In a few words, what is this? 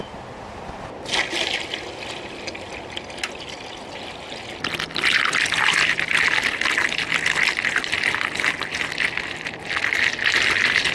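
liquid pouring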